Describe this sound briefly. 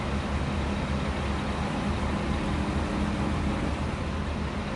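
Steady background rumble of vehicles and traffic.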